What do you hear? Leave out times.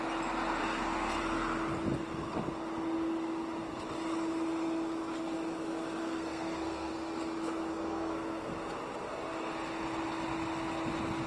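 Fire engine (a pump tender) driving past on a town street.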